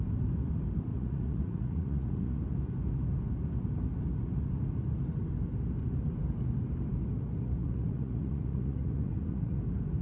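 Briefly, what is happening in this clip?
Steady low roar of a Boeing 737 MAX 9 airliner, its engines and airflow heard from inside the cabin, even and unbroken throughout.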